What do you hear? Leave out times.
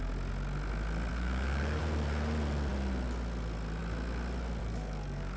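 Motor vehicle engine running at a steady low idle.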